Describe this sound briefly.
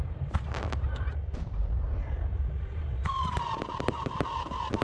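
Aerial fireworks display: repeated sharp bangs of shells launching and bursting.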